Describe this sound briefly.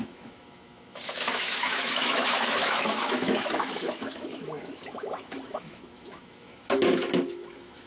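Water from an Aerogarden reservoir bowl poured out into a stainless steel kitchen sink.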